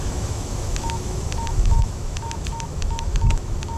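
Wouxun KG-UV3D handheld dual-band radio giving short, high keypad beeps, about two a second at uneven spacing, as its menu buttons are pressed, each beep with a faint click.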